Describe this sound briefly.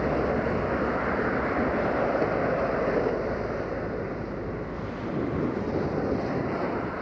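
Loaded open freight wagons rolling away along the track: a steady rumble of wheels on the rails.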